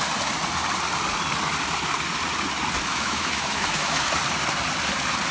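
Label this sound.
stream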